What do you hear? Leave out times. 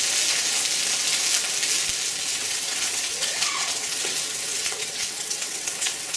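Varai dosa batter sizzling in a nonstick pan, a steady frying hiss with faint crackles.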